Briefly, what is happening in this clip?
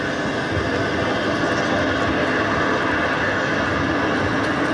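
Steady outdoor din with a continuous low rumble and some held tones.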